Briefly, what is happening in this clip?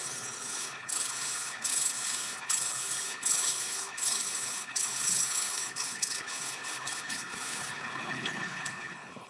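Wood lathe running with a steady motor whine while a turning tool scrapes the spinning red wood in dense repeated strokes.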